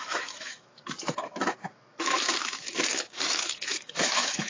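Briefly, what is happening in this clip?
Plastic shrink wrap and card pack wrappers crinkling and tearing as a sealed box of hockey cards is unwrapped and its packs pulled out and torn open. The sound comes in crackly bursts with a couple of short pauses.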